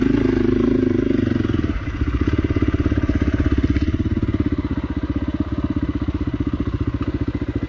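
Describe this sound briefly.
KTM dirt bike engine running at low, varying revs as the bike is ridden slowly along a soft, sandy single-track trail.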